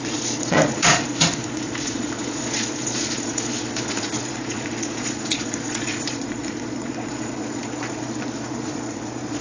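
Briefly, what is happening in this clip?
Eggs frying in a hot nonstick pan in leftover sausage oil: a steady sizzle, broken by a few sharp clicks and knocks.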